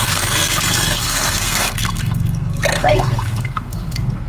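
Water poured from a plastic cup onto rinsed rice in a cooking pot, a steady splashing pour that stops about two seconds in, followed by a few small drips and clicks. It is one cup in the measuring of the cooking water for the rice.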